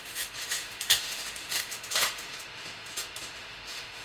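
Foil trading-card pack wrapper being torn open and crinkled by hand: a run of short crackling tears, the sharpest about a second in and again about two seconds in.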